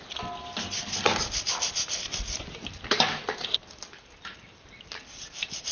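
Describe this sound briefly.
A crayfish shell scrubbed with a stiff plastic brush, in several bursts of rapid back-and-forth strokes, with occasional knocks as the crayfish are handled in a stainless steel bowl.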